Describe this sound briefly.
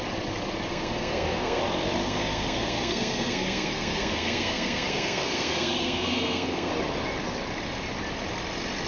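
City street traffic: cars pass one after another, their sound swelling and fading.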